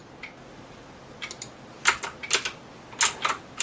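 Sharp clicks of a computer mouse and keyboard keys, about a dozen at irregular spacing, some in quick pairs, with quiet between.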